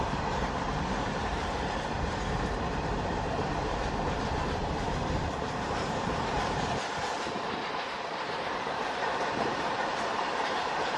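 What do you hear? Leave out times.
Long freight train of open-top wagons passing close by: a steady noise of wagon wheels running over the rails.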